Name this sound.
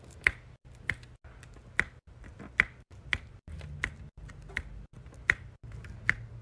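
diamond painting pen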